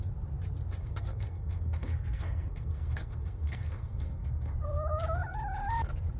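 Hens pecking at a cabbage leaf and feed pellets, a run of quick sharp taps, with one hen giving a single rising, wavering call about four and a half seconds in that lasts about a second. A low steady rumble runs underneath.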